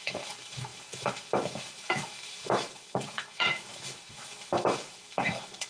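Wooden spoon scraping and knocking against a nonstick frying pan as chopped onions are stirred, dry-sautéed in the hot pan with no oil or water. The strokes come irregularly, about two a second, and the loudest is near the end.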